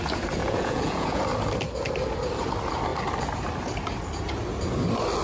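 BMX tyres rolling over concrete skatepark ramps: a rough hum that swells and fades as the bike rides the transitions, with sharp clacks about half a second in and again a second or so later.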